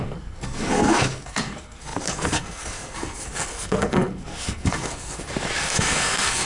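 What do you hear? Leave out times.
Cardboard shipping box being opened by hand.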